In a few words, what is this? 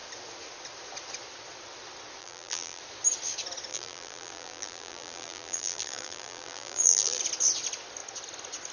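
hummingbird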